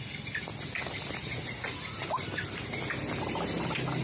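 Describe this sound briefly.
White-breasted waterhens calling.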